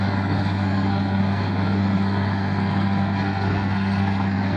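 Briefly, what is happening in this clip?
Truck-mounted borewell drilling rig running steadily while drilling: a deep, even engine drone that holds the same pitch and loudness throughout.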